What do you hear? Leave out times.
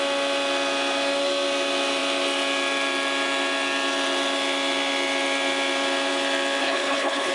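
Scheppach HMS1070 planer-thicknesser running as a surface planer, its 1500 W motor and two-knife cutterhead planing a pine strip, with a shop vacuum drawing off the chips.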